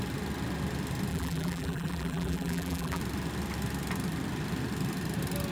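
JCB backhoe loader's diesel engine running steadily while the backhoe arm works and swings.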